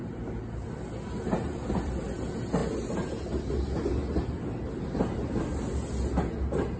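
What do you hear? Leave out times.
Hankyu electric train running past the platform, its wheels clicking over rail joints over a deep rumble.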